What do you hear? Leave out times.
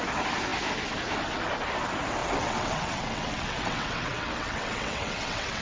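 Road traffic passing on a wet street.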